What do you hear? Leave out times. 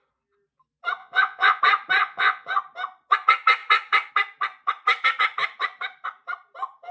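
Hen turkey calling on a homemade diaphragm mouth call whose reed has a cut like a double snake tongue.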